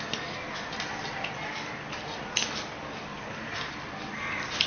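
Fingers mixing rice and curry on a stainless steel plate, with three short sharp clicks, over a steady background hiss.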